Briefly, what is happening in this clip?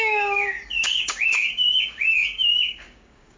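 Chinese hwamei singing: loud, varied whistled phrases and quick trills, broken by short pauses.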